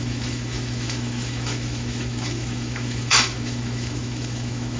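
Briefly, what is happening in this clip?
Metal spoon stirring chopped onion frying in olive oil in a nonstick frying pan, with scattered clinks and scrapes of the spoon against the pan.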